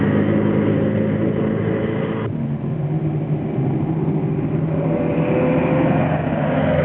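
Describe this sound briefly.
Engine of a vintage open car running steadily at speed, a droning hum with road noise, on a narrow, hissy old film soundtrack.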